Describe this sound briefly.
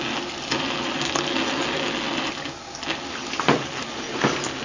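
Thin stream of tap water trickling from a faucet into a bathroom sink, with a few sharp clicks and taps scattered through it.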